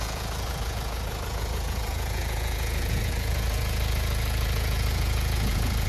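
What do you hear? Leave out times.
Hyundai Santa Fe engine idling steadily, heard up close in the open engine bay.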